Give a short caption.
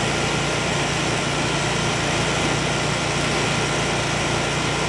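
Kawasaki FX801V V-twin engine of a Kubota Z726X zero-turn mower running steadily above idle while the hydrostatic transaxles are driven through the air-purging procedure after a fluid and filter change.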